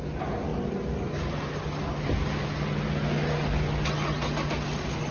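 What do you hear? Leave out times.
Mazda L3-DE 2.3-litre four-cylinder engine idling steadily in a 2004 Mazda MPV.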